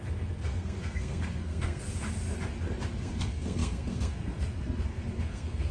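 Freight train of coal cars rolling past: a steady low rumble, with the wheels clicking over rail joints and a brief high hiss about two seconds in.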